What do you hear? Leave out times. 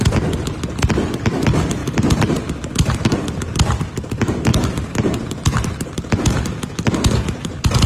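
Fireworks going off in rapid, continuous succession: a dense string of bangs and crackles from rockets and bursting aerial shells.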